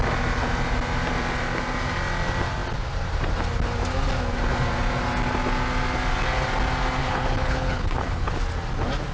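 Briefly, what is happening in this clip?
Porsche 944 Spec race car's four-cylinder engine running hard at racing speed, its note holding steady through long pulls.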